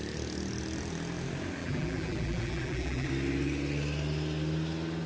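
A motor vehicle's engine running close by on the road, growing louder about one and a half seconds in with its pitch edging up, then falling away near the end, over a steady hiss.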